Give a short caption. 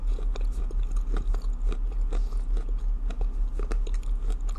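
Close-up chewing and biting of edible clay, Ural clay soaked in blue Uzbek clay, cracking and crunching between the teeth in a steady run of small crunches.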